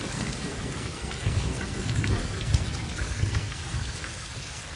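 Rain falling with patters of drops and low rumbles of thunder, slowly fading out.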